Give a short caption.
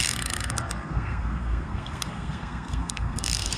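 Spinning fishing reel clicking and whirring in short spells while a hooked fish is fought, with a low rumble of wind underneath.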